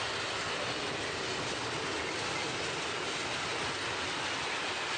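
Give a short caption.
Freight train passing close by, its wagon wheels clattering over the rail joints with a faint, wavering high squeal from the wheels.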